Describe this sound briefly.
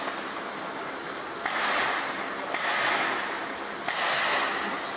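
CO2 laser marking machine engraving a wood sheet.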